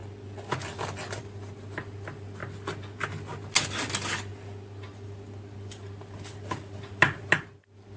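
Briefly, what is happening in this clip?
Kitchen knife scraping as it cuts through a tray-baked blondie on parchment paper, with the paper crinkling, in short scattered strokes over a steady low hum.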